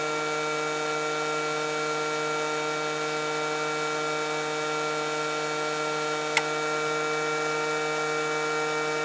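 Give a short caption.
Steady electrical mains hum made up of several level tones.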